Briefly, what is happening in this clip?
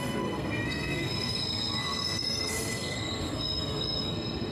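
Queensland Rail New Generation Rollingstock electric train running past with its wheels squealing on the rails.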